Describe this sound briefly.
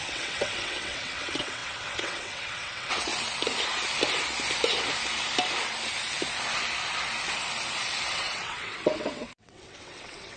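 Battered chicken pieces and pineapple sizzling in sauce in a wok while being stirred and tossed, the utensil scraping and clicking against the metal.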